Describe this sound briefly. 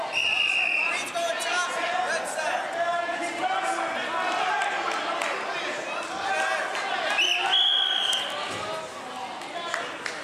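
Shouting voices of spectators and coaches echoing in a gymnasium during a wrestling bout, with occasional thuds.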